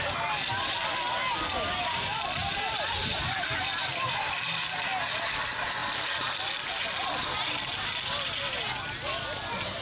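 Many children's voices shouting and chattering at once, overlapping throughout.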